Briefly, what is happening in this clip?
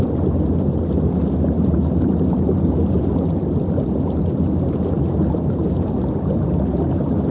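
Steady, muffled underwater ambience: an even low rumble with a faint low hum and no distinct events.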